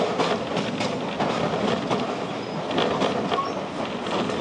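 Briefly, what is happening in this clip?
Toyama Chiho Railway electric train running, heard from inside the front of the car: a steady rumble of wheels on the rails with irregular clicks and rattles throughout.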